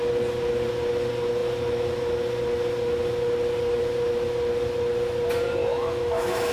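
Hydroelectric turbine-generator running and taking on load: a loud, steady machine whine with a strong high hum. A rushing hiss joins in about six seconds in.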